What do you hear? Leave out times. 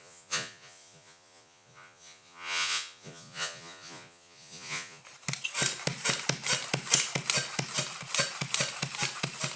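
Hand air pump worked in fast, even strokes, each with a rush of air, pumping up the pressure bottle of a toy air-engine car. A few clicks and a short rustle come first.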